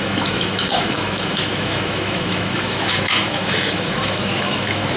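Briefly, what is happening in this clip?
A small kitchen knife cutting ripe papaya held in the hand.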